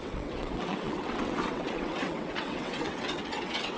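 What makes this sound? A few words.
trap cable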